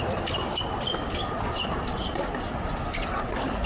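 Tennis ball struck by rackets during a doubles rally on a hard court: sharp hits every second or so, the loudest about two and a half seconds in. Sneakers squeak on the court surface in the first half, over a low crowd murmur.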